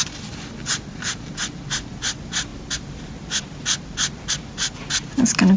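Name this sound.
marker pen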